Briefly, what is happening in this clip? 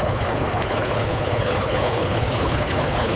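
Steady low hum of a boat's engine.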